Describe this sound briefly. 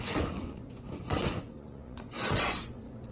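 Baking dishes, a glass one and a white ceramic one, being slid and set down on a glass-top stove: a scatter of short knocks and scrapes.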